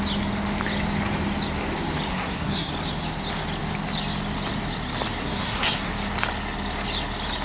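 Outdoor ambience: small birds chirping over and over, with short falling chirps, over a steady low hum, with a few faint clicks.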